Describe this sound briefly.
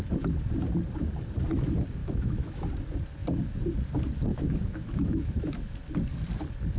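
Wind buffeting the microphone while choppy water laps at a fishing boat's hull, with a few light clicks and knocks.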